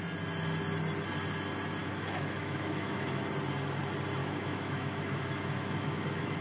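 An engine running steadily, a constant low hum.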